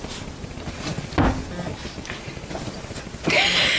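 Australian Shepherd puppy playing with a toy in a nylon-covered dog bed: a single soft thump about one and a half seconds in, then a short scuffling burst near the end as she tumbles about in the bed.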